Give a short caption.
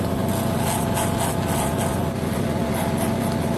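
Electric hair clippers running with a steady buzz as they cut hair.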